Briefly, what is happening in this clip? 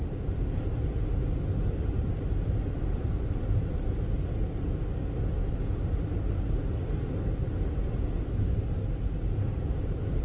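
Steady road and tyre rumble heard inside a car cruising at highway speed.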